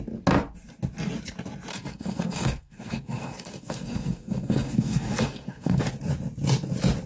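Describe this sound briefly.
Hands working open a cardboard shipping box: irregular scratching and scraping at the packing tape and cardboard.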